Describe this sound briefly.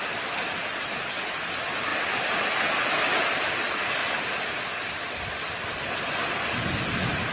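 Heavy rain pouring down in strong wind, a loud steady hiss.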